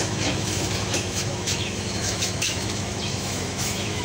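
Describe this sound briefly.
Knapsack sprayer being worked: faint scattered clicks and short hisses of the pump and nozzle.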